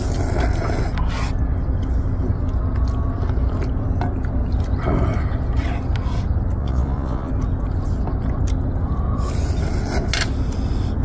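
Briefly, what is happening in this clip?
People eating ramen: soft slurping and mouth sounds.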